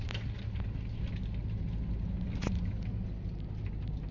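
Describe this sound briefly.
Truck engine and road rumble heard inside the cab while driving, steady and deep, with occasional sharp clicks.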